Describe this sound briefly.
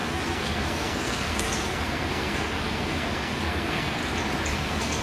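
Steady hum and hiss of a fan running, with a few faint light ticks scattered through it.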